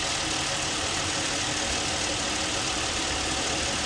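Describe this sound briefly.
Car engine idling steadily.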